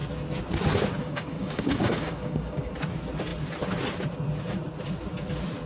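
Foam cushion being worked by hand into a leatherette box-cushion cover: scuffing and rustling of the vinyl and batting, with a sharp knock about half a second in and another about a second later.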